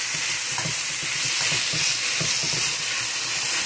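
Grated carrot and sliced onion sizzling in a little oil in a metal frying pan, with a slotted metal spatula scraping and turning them in irregular strokes a few times a second over a steady hiss.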